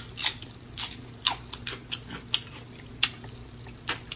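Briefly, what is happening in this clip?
Close-miked chewing.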